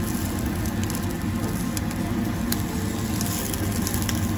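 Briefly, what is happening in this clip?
Slices of roast beef frying in hot oil in a frying pan: a steady sizzle with scattered crackles.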